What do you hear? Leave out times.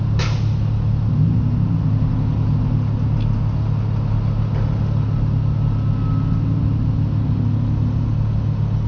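Steady low drone of idling vehicle engines, with the pitch shifting a little at times.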